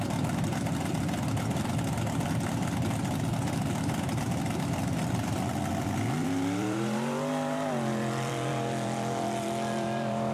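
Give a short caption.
Chevy S-10 mud truck on tractor tires: its engine runs loudly at the line.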